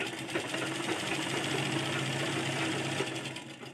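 Deepa sewing machine stitching a seam in one continuous run, a fast, even rattle of stitches. It picks up speed at the start and slows to a stop near the end.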